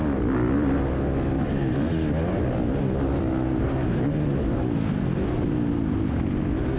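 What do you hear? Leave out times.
Husqvarna FC350 single-cylinder four-stroke motocross bike ridden hard: the engine note keeps rising and falling as the throttle is opened and closed through the track's sections.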